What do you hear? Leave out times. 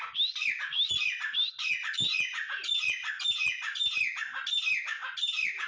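Grey francolin calling.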